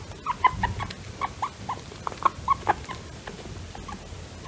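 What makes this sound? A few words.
guinea pig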